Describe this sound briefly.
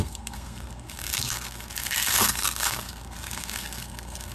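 Plastic wrap and packing material being handled and unwrapped by hand: irregular crinkling and rustling, with a few sharp clicks.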